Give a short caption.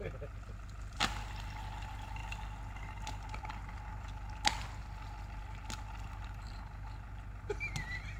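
Wind buffeting the microphone in a low, steady rumble. About a dozen sharp clicks and knocks are scattered through it.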